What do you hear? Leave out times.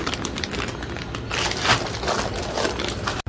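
Plastic packaging bags being handled and opened: irregular crinkling and rustling.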